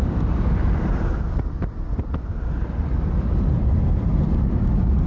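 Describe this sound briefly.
Car cabin noise while driving: steady engine and tyre rumble, low and continuous.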